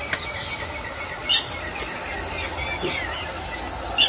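Steady, high-pitched insect chorus, with a few faint short chirps over it.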